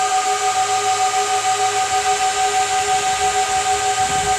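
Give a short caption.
IBM rack server's cooling fans running hard during boot, a steady rushing hiss with several constant whining tones.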